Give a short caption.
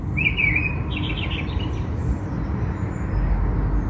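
Small birds chirping.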